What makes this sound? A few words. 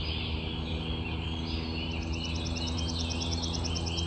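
diesel locomotive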